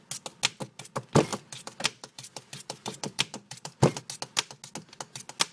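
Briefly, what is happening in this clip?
A beat being tapped out.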